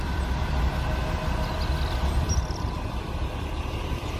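Heavy diesel engine of a SANY truck crane running at idle: a steady low rumble with a faint hum above it, cutting off suddenly near the end.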